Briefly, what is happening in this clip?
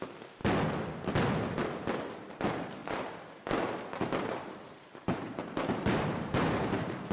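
Mascletà firecrackers going off in a dense, rapid barrage of bangs.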